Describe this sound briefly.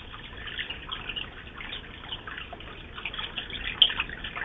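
Water pouring into a koi pond and splashing on its surface: a faint, steady patter of small drips and splashes, with one louder splash late on.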